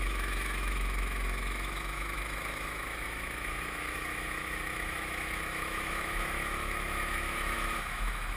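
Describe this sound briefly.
Racing go-kart engine at full throttle.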